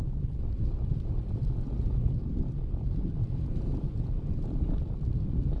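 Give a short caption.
Wind buffeting the microphone of a camera riding along on a bicycle, a steady low rumble.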